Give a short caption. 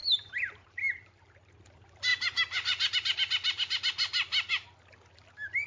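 Cucak ijo (male green leafbird) singing.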